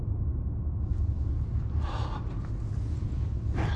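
A person gasping for breath twice, short breathy gasps about two seconds apart, over a steady low rumble inside a moving train car.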